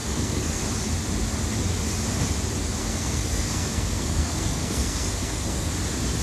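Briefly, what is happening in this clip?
Sulzer diagonal steam engine of a 1910 paddle steamer running at steady speed: an even rushing hiss over a low rumble, with no distinct knocks or pauses.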